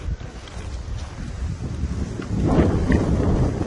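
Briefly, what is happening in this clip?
Wind rumbling on the microphone.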